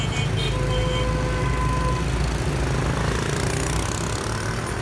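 Motorbike and car traffic passing close by on a city street, engines running with a steady low rumble that is strongest in the first few seconds.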